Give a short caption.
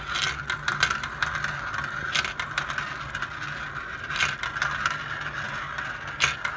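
Glass marbles rolling down a plastic marble run and circling in its plastic funnel bowls: a steady rolling sound broken by many sharp clicks as the marbles knock together and drop.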